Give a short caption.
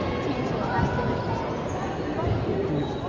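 Indistinct chatter of players and spectators on a basketball court, with a few low thumps.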